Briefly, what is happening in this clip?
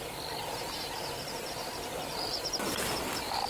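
Bush ambience of insects and birds.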